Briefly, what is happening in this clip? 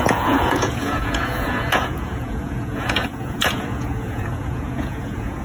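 Scattered, irregular plastic clicks and taps from a Pop and Play interactive cat toy as a cat paws at its hard plastic dome and the pop-up mouse.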